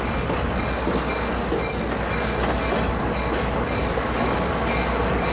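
Skunk Train passenger train running along the track, heard from aboard: a steady rumble with irregular clicks of the wheels over the rail joints.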